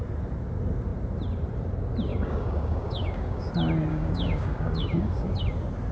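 A songbird singing a series of about seven clear whistles, each falling steeply in pitch, repeated at roughly two a second, over a steady low background rumble. A brief low hum sounds about three and a half seconds in.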